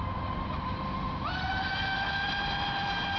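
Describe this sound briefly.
TFL Zonda RC speedboat's electric motor whining at high pitch as the boat makes fast passes. The pitch jumps up when the throttle opens, bends up and down with each pass and with throttle changes, and drops several times.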